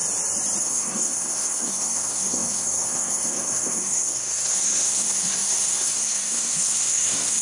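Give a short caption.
Richpeace automatic sewing machine stitching a shoe-upper pattern, running at a steady high-pitched whir.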